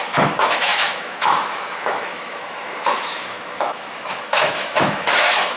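Kitchen prep handling sounds: irregular short knocks and clatters of utensils, cookware or ingredients on a counter, with a couple of longer rustling swishes.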